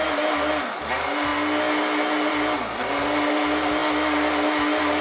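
Personal blender running at full speed, blending juice with water. Its motor holds a steady whine that dips briefly twice as the load shifts, then stops abruptly near the end.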